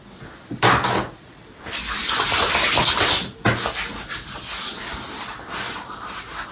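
Water running briefly from a bathroom tap, splashing for about two seconds before stopping abruptly, with a single click shortly before it.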